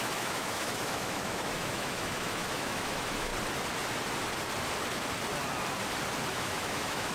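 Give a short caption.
Steady rush of a woodland stream cascading in white water over rock ledges in a small waterfall.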